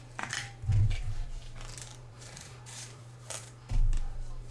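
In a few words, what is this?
card pack wrapper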